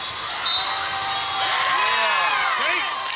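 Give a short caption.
Indoor volleyball play.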